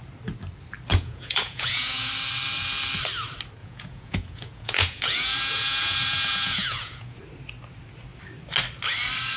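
Cordless electric screwdriver running in three short bursts of about one and a half to two seconds each, backing out the screws of an air rifle's top rail, its motor whine winding down in pitch at the end of each burst. Sharp clicks come between the runs, the loudest about four and a half seconds in.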